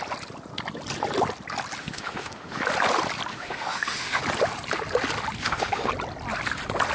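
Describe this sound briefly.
Shallow water sloshing and splashing irregularly, the sound of someone working in a flooded rice field.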